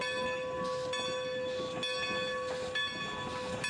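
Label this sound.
locomotive bell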